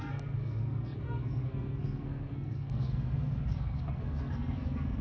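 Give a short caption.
Steady low background rumble.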